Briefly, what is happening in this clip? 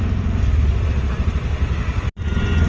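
Vehicle engine idling in road traffic, a steady low hum.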